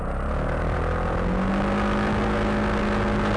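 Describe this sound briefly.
Motorcycle engine idling while stopped.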